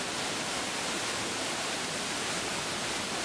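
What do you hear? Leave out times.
Waterfall pouring down a rock face into its pool: a loud, steady rush of falling water.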